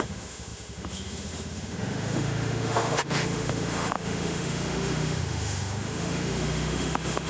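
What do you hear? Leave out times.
A motorbike engine runs steadily at a low pitch while riding, with a few knocks and rattles over the road noise.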